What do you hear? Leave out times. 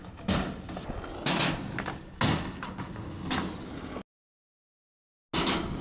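Skateboards on asphalt and a metal ramp.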